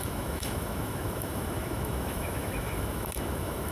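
Split firewood burning in a campfire, crackling with three sharp pops, two within the first second and one a little over three seconds in, over a low steady background.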